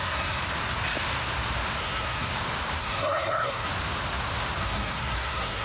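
Steady high drone of insects in the background, with a couple of faint knocks and a pair of short squeaky notes that rise and fall about three seconds in.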